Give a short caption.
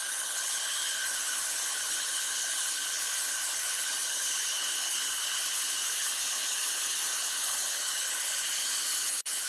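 Electric core drill with a 125 mm bit cutting through a brick wall, running continuously under load, together with a vacuum cleaner sucking up the dust at the bit.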